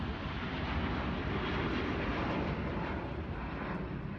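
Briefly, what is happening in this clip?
Boeing 737-800 jet engines (CFM56-7B) running as the airliner rolls along the runway after landing.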